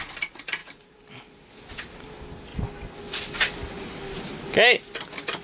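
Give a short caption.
Chevrolet 454 big-block V8 being cranked by its starter in long bursts, with stretches of uneven sputtering between, as it tries to start on stale gasoline poured down the four-barrel carburetor.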